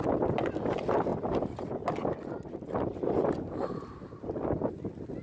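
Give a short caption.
Snow being brushed and swept by a gloved hand off a motorcycle's handlebars and instrument cluster.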